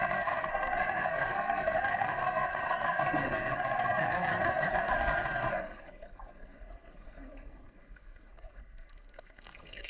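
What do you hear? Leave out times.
Heard underwater: a boat motor drones steadily through the water.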